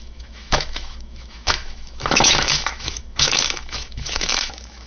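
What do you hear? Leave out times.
Thick white fluffy slime squeezed, kneaded and stretched by hand, giving a dense run of small crackling pops and squelches.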